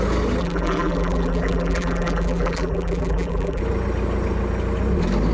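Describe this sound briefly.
Off-road 4x4 engines running and revving under load during a night winch recovery, with an electric winch pulling a vehicle up a steep muddy bank.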